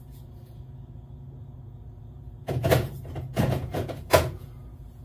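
Hard plastic knocks and clicks of a cordless grinder's battery pack being handled and pulled for charging, in three short clusters over about two seconds, starting about two and a half seconds in. A steady low hum runs underneath.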